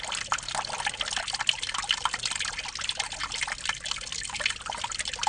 neoscenes: spring melt-water
Listening to springtime in the Rocky Mountains, as icy melt-water erodes the conglomerate sandstone of Hidden Mesa ... under the constant drone of air traffic.
CO, USA, 30 March